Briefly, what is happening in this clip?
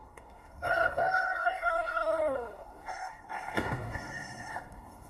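A rooster crowing.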